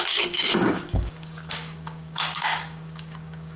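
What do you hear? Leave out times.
A series of sharp clicks and knocks as the oak workpiece and tool are handled.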